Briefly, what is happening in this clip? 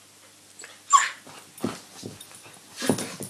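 Husky puppy vocalizing.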